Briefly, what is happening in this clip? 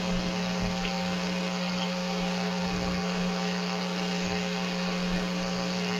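Steady electrical hum: a low, buzzing mains-type tone with many overtones, constant throughout.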